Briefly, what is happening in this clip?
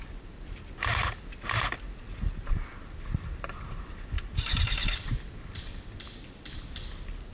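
Airsoft M16-style electric rifle firing five short full-auto bursts, the fourth a little longer, with the shooter's movement through dry leaves in between.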